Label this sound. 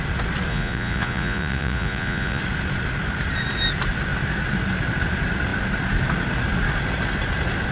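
horn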